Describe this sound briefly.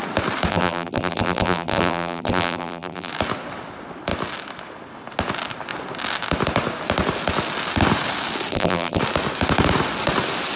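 Aerial fireworks going off in rapid succession.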